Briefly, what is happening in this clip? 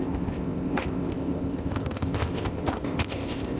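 Steady low rumble of an airliner's jet engines and rushing air, heard inside the cabin on the landing approach.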